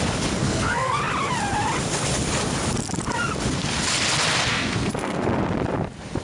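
Wind rushing over the microphone of a camera carried by a snowboarder, with the hiss of a snowboard edge scraping over packed snow as he carves. The scraping grows stronger about three and a half seconds in, and the overall noise drops off near the end. A short wavering whistle-like tone sounds about half a second in.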